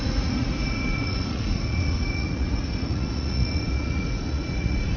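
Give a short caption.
JCZK 300C radio-controlled model helicopter in flight: a steady high-pitched motor and rotor whine that drifts slowly in pitch as the helicopter moves about.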